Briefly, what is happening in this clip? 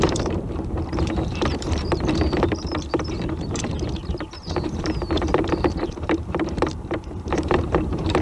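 Tramper off-road mobility scooter driving over rough ground, its electric motor humming steadily while the frame rattles and knocks as it jolts over bumps.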